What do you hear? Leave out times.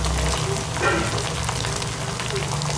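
Chopped onion, ginger-garlic paste and crushed green chilli frying in oil in a steel kadhai: a steady sizzle with many small crackles, stirred with a wooden spoon.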